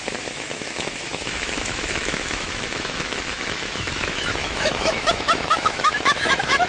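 Heavy monsoon rain pouring onto a flooded pavement and street, a steady hiss of rain on puddles and concrete. From about five seconds in, a run of short high-pitched chirps joins the rain.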